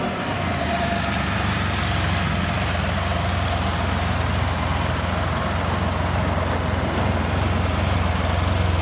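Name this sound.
motorcycle engine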